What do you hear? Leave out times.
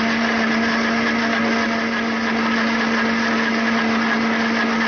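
Electric countertop blender running steadily, blending a runny sauce, with a steady motor hum.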